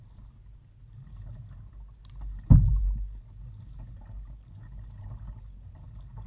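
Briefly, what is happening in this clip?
Kayak being paddled on calm water, heard from the bow: soft paddle splashes and drips over a steady low rumble.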